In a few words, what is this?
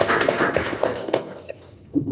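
applause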